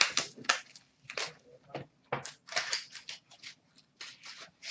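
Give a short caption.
Irregular rustling, crinkling and tearing of card packaging as a hockey card box is opened and its packs are taken out and handled. Scattered short clicks and scrapes of cardboard and cards run through it.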